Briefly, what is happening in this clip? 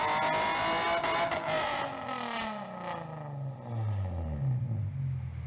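2004 Infiniti G35 sedan's VQ35DE V6 running through a Greddy cat-back exhaust with test pipes. The engine is revved in short blips and held briefly.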